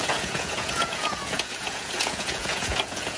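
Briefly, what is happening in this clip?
Heavy hailstorm: a dense, unbroken clatter of many hailstones striking, over the hiss of heavy rain.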